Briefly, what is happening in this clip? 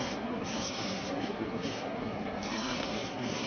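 Small hobby servo motors in a robot's head buzzing in short, irregular bursts as the head turns and tilts under joystick control, over a steady background noise.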